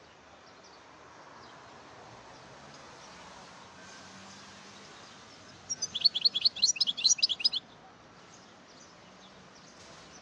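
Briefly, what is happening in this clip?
European goldfinch (male chardonneret) singing in short bursts of rapid, high twittering notes.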